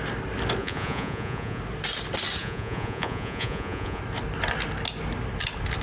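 Small metal clicks and clinks of hand tools and bolts as handlebar clamp bolts are loosened and backed out on a motorcycle, with a brief scraping burst a little over one and a half seconds in.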